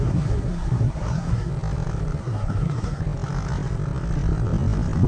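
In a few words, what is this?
motorcycle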